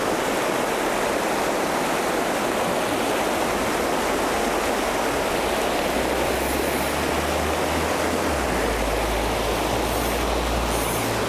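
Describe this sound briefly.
Fast river water rushing over rapids: a steady, unbroken roar of flowing water.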